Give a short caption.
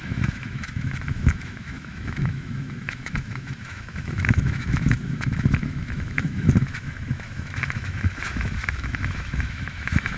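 Snowboard sliding down groomed piste, its base and edges hissing and scraping over the corduroy snow, with a low wind rumble on the camera microphone that swells and fades.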